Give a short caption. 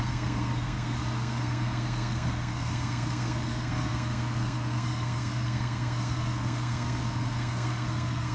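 An engine idling steadily with a constant low hum that does not rise or fall.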